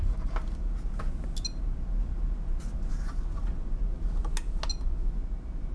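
Scattered small clicks and taps of test clips and leads being handled on a capacitor under test, over a low steady hum.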